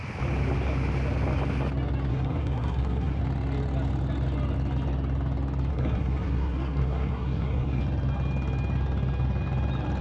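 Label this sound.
boat engine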